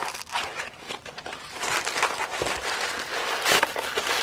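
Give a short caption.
Paper handling: a cardboard mailing box is opened and a tissue-paper-wrapped package is slid out, rustling and crinkling.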